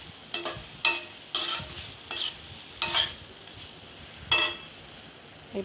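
Steel spatula stirring vegetables in a metal kadai, a series of about seven scrapes and clinks against the pan with a faint ring, over a low sizzle of frying.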